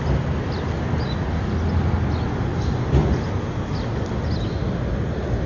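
A cat crunching and chewing dried small fish: scattered small crisp cracks, with one louder crack a little past halfway.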